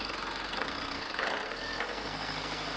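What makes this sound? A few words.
boat engine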